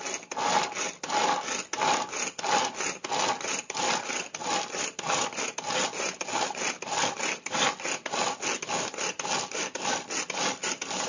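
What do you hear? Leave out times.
Small food chopper grinding garlic and green chillies with salt, lemon and olive oil into a paste.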